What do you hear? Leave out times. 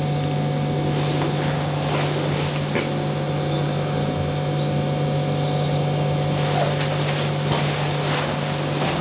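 A steady low electrical or motor hum, the loudest sound, with short scrapes and light clicks of a straight razor shaving stubble close around a mustache.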